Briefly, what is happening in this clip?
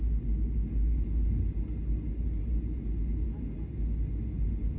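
Cabin noise inside a Boeing 737-800 taxiing: a steady low rumble of the engines at taxi power and the wheels rolling on the taxiway.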